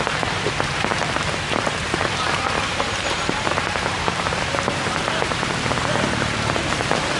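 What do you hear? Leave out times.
Steady rain falling on forest leaves, a continuous hiss dotted with many sharp individual drop hits.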